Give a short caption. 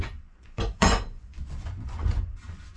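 Loose wooden cabin-side board being handled and shifted against the boat's cabin: a string of irregular wood-on-wood knocks and thumps.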